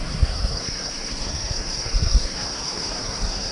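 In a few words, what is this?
insect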